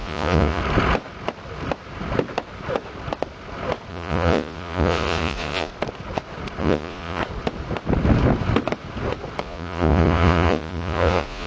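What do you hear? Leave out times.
Fireworks display: many shells and rising stars launching and bursting, with rapid, overlapping bangs, pops and crackling.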